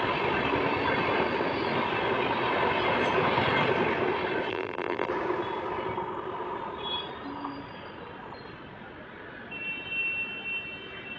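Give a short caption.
Express train of passenger coaches running past at about 90 km/h: a steady rush of wheel and rail noise with clickety-clack from the wheels over the rail joints.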